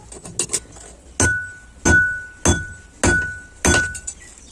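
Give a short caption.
Hand hammer forging a red-hot steel knife blade on a railway-rail anvil.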